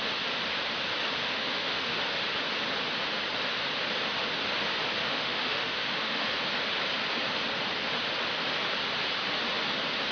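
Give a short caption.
Wallace Falls, a tall waterfall, with its water falling and rushing in a steady, unbroken hiss.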